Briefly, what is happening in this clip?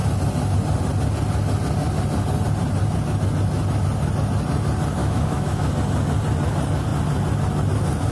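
A boat's engine running with a steady low drone, heard from on board.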